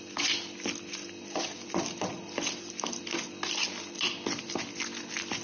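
A spoon scraping and clinking against a stainless steel bowl while stirring a thick, coarsely ground chana dal paste, in irregular strokes a few times a second. A steady low hum runs underneath.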